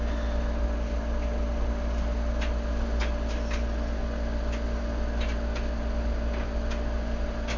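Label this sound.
touchscreen taps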